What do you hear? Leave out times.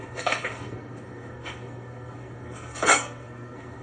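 A few brief knocks and rustles.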